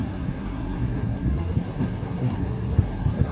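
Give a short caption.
A train running on the track with a steady low rumble.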